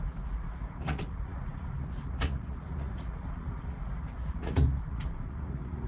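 2020-21 Skybox Metal Universe hockey cards being handled by gloved hands: a few soft clicks of card stock sliding and tapping, the loudest a heavier tap about five seconds in, over a low steady hum.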